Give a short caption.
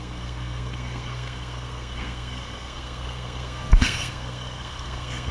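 Speed boat's engine running with a steady low drone.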